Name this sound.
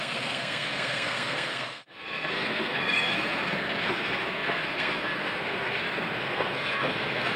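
steam train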